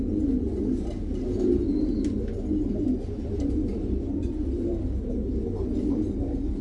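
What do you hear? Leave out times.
Domestic pigeons cooing, a continuous run of low, warbling coos repeating one after another.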